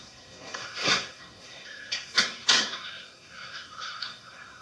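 A few short knocks and clicks from a corded electric drill being handled against a wall shelf bracket, two of them close together near the middle; the drill's motor is not running.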